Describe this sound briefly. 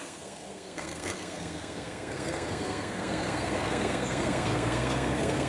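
An International Harvester pulling tractor's 466 cubic-inch diesel runs at full throttle under load on a pull.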